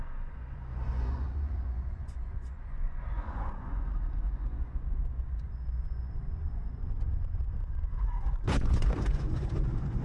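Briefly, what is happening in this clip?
Car driving-noise rumble picked up by a dashcam.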